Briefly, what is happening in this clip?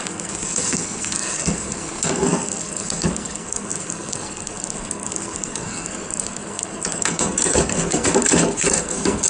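Bread slices toasting in a little hot oil in a pan, with a faint steady sizzle. A utensil knocks against the pan a few times.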